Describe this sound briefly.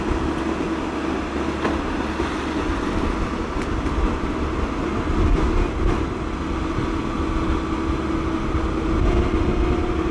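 Komatsu PC130-8 excavator's diesel engine and hydraulics running steadily as the bucket works in a ditch.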